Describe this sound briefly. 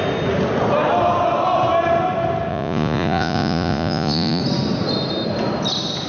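An indoor basketball game: the ball bouncing on the hardwood court amid players' shouted voices, all echoing in the large gym.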